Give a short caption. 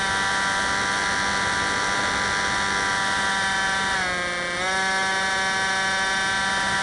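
Dynam Hawk Sky RC plane's electric motor and propeller whining steadily over a hiss, heard from a camera on the airframe.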